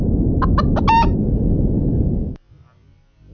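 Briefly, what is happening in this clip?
A rooster crowing, a few short notes running into one longer held note, over a loud low rumble.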